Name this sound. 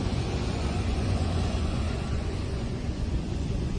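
road traffic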